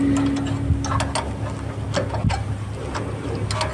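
Small metallic clicks and taps of needle-nose pliers working the spring clip on a disc brake caliper, over a steady low hum, with one low thump about two and a half seconds in.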